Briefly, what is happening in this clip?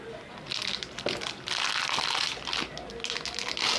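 Thin plastic lollipop wrappers crinkling and tearing as they are handled and pulled off the candies, in irregular crackly bursts that come in two spells.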